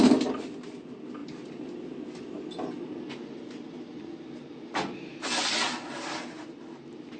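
Sheet steel being trimmed with a metal-cutting tool: a loud burst of cutting at the start lasting about a second, a click, and a second shorter burst about five and a half seconds in, over a steady low hum.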